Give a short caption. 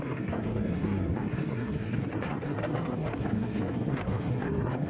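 Steady rush of wind on the microphone over the running noise of a moving passenger train, with a few faint ticks.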